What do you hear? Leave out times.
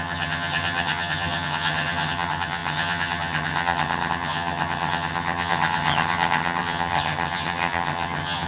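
Chinese diesel engine of a locally built mini truck running steadily under a heavy load of corn sacks, a continuous fast-firing engine note throughout.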